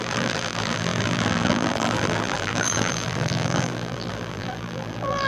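Steady low rumble of vehicles going by, swelling to its loudest about one and a half seconds in, with a couple of sharp clicks. Near the end a kitten gives one short meow that falls in pitch.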